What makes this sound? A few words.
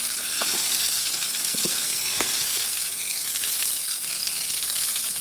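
spray gun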